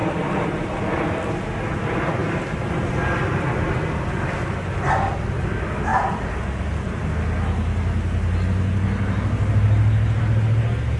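Steady vehicle engine noise, with a deeper rumble growing louder in the second half, and two short dog barks about a second apart midway through.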